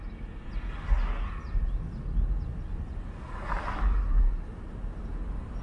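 Road and wind noise of a moving car: a steady low rumble with a hiss that swells and fades about a second in and again about four seconds in.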